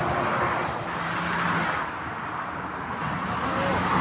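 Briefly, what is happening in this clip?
Motorway traffic passing one vehicle after another, lorries and cars.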